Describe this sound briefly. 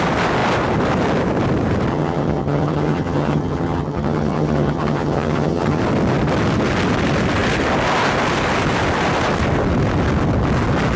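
Strong wind near a tornado blasting across the microphone: a loud, steady rush of wind noise.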